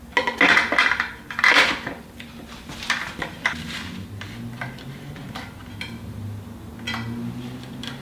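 Dura-Ace front wheel being fitted into a road bike fork: metallic clicks and rattles of the hub and quick-release skewer. Two loud clusters come about half a second and two seconds in, then lighter scattered ticks follow as the skewer is worked.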